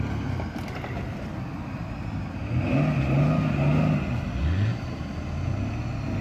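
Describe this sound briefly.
Mitsubishi Pajero II convertible's engine revving up several times as it drives through deep mud.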